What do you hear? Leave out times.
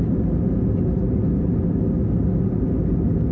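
Airbus A321 cabin noise from a window seat while the plane is on the ground: a loud, steady jet-engine drone with a low hum, not rising or falling.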